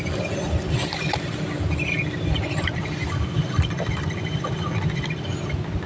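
Low, uneven rumble of wind buffeting the microphone on an open boat, with two sharp clicks, one about a second in and one about three and a half seconds in.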